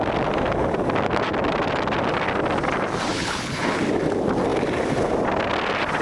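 Rushing wind buffeting the microphone of a camera carried down a ski slope at speed, steady and loud, with a brief dip about three seconds in.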